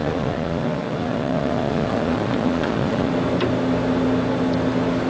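A motor running steadily with a hum, and a few light metallic ticks from hand tools.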